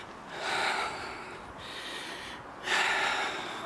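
A woman breathing heavily as she walks uphill, with several loud breaths, the strongest about a second in and about three seconds in. She is out of breath from the climb, which she puts down to being seven months pregnant and having chronic asthma.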